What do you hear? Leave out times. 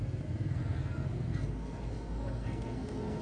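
Motorbike engines running close by, with people talking.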